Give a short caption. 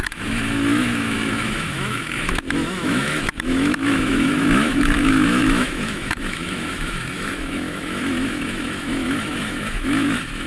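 Motocross bike engine heard up close from the rider's own machine, revving up and down as the rider accelerates and shifts over the dirt track.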